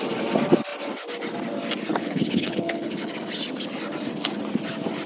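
A cloth wipe rubbing over a car's plastic interior door panel: soft, irregular scrubbing strokes.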